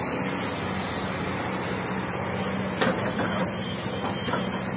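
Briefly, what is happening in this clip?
Komatsu crawler excavator's diesel engine running steadily as the boom and bucket are worked, with a few short knocks.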